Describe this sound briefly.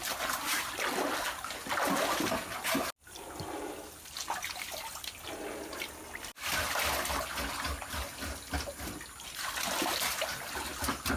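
Muddy water splashing and trickling as people wade and work in a flooded digging pit, with scattered knocks and scrapes of digging tools against stones.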